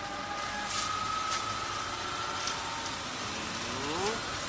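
Steady running noise of a vehicle heard from inside, a low hum with a faint held whine, and a short rising whine about three and a half seconds in.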